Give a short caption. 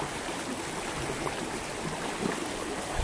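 Shallow, rocky mountain river rushing steadily over stones and churning around a person sitting in the current.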